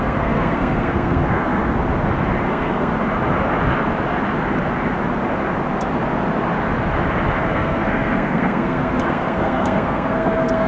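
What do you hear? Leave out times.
Jet engines of a large airliner running, a steady rushing noise with a whine in it.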